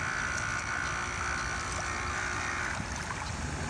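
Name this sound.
RC boat motor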